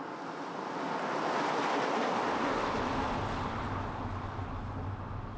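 White Mercedes-Benz Sprinter minibus passing on a rural road: its tyre and engine noise swells to a peak about one and a half seconds in, then fades. From about halfway it is joined by the steady low drone of a minibus's engine and road noise heard from inside the cabin.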